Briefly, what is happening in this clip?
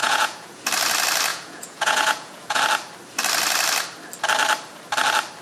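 Camera shutters firing in rapid bursts of many clicks each, burst after burst with short pauses between, faint.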